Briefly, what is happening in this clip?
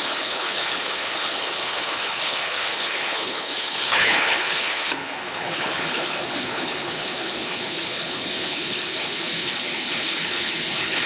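CNC plasma torch cutting square steel tube: a loud, steady hiss of the arc and its air jet.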